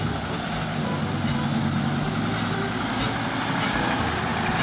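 Diesel engine of a heavy tow truck running steadily with a low, even drone.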